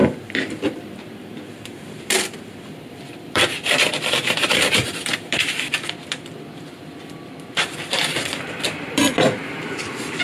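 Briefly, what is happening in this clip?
Food preparation: a kitchen knife cutting on a plastic cutting board and working in plastic meat trays, in irregular clicks, knocks and rustles.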